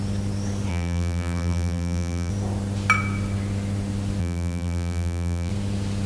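A steady electrical mains hum, with a single sharp, ringing clink of altar vessels being handled about halfway through.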